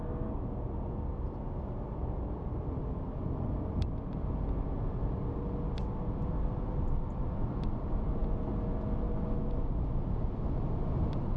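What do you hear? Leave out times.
Audi A7 accelerating hard, its engine tone climbing slowly in pitch over a heavy rumble of road and wind noise that grows louder, with a few sharp ticks.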